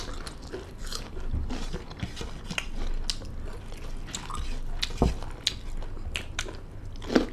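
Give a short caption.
People chewing and crunching food close to the microphone, eating by hand, with many short, irregular crisp crunches.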